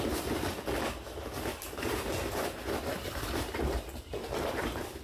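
Hands rummaging in a fabric school backpack: irregular rustling of the bag's fabric and the things inside it, with a few soft knocks and scrapes.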